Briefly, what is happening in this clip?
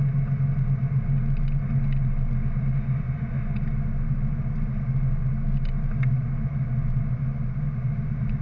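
Ford Ranger pickup driving, heard from inside the cab.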